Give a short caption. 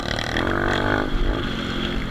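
Pitbike's single-cylinder engine, heard from onboard, revving up and down again and again as the rider accelerates and shuts off through the turns.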